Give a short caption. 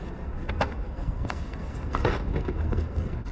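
Wind rumbling on the microphone, with many scattered clicks, taps and rattles from fishing tackle being handled, including a plastic lure box.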